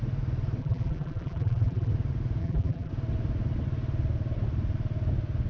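Motorbike riding in city traffic: steady engine and road noise under heavy wind rumble on the microphone, with a faint steady whine through most of it.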